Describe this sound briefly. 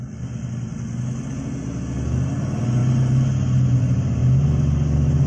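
Four-wheel-drive engine revving in soft sand during a winch recovery, its pitch rising and falling in two long spells with a quieter stretch between.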